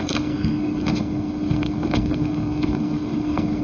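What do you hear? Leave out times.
Fingers pressing soft modelling clay down onto a paper mat.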